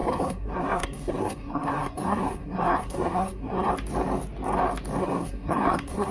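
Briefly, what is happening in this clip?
Plastic Spirograph gear rolling around the toothed ring with a pen scratching over the paper.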